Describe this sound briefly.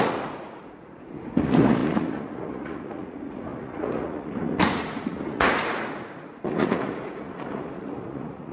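Firecrackers and fireworks going off, with about seven loud, sharp bangs at irregular intervals, each trailing off in an echo, over a steady background of more distant bangs and crackle.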